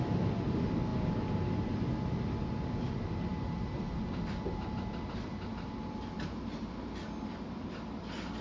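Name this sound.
train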